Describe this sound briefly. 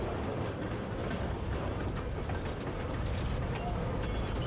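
A freight train of autorack cars and tank cars rolling past, its steel wheels clicking over the rail joints in a continuous stream over a steady rumble.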